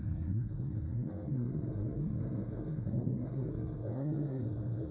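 Several off-road race trucks' engines revving together at the starting grid, their pitches rising and falling over one another.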